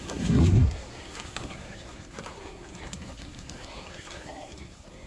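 Shallow water trickling and lapping among mangrove roots beside a small boat, with faint scattered clicks and a brief low rumble about half a second in.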